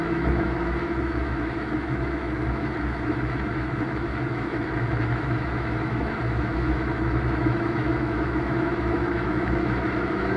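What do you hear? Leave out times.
BMW M2's turbocharged straight-six engine running at a steady, moderate pull under road and tyre noise.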